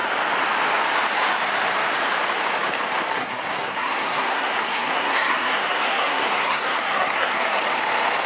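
Fire engine's diesel engine running loud and steady as the rig pulls out onto the street.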